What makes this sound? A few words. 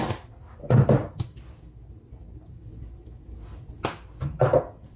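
spoon stirring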